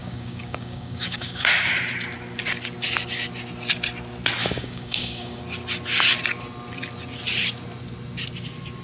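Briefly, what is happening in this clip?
A nylon Cor-Ex sword sheath with snap fasteners and a hard plastic tip being handled.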